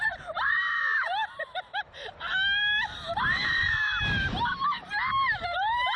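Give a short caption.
Two women screaming on a Slingshot reverse-bungee thrill ride as the capsule is flung into the air: three long, high held screams with laughter between them.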